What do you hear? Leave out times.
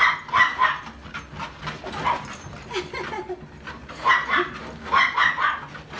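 Pugs barking: rapid short barks in several bursts.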